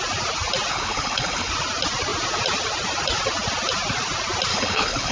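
Regular light ticking, about three ticks every two seconds, over faint room hiss.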